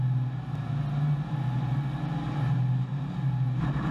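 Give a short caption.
V8 engine of a 1984 Chevrolet Camaro race car, heard from inside the cockpit, running hard under acceleration.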